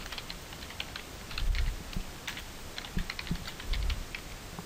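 Computer keyboard being typed on: a run of quick, uneven key clicks as text is entered, with a couple of soft low thumps about two and four seconds in.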